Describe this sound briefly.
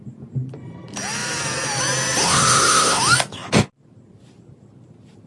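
Electric drill boring two holes into a wooden stock.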